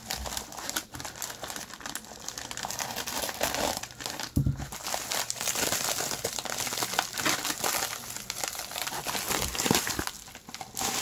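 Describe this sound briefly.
Paper packing material being crumpled and torn open by hand.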